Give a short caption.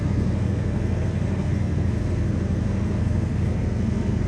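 Floatplane's engine and propeller running steadily in flight, a loud, even drone heard from inside the cabin.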